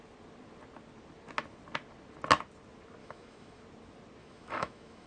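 Small handling noises from fingers tying a knot in beading thread at a metal bead end: a quick run of three sharp clicks, the last the loudest, a faint tick, then a short rustle near the end.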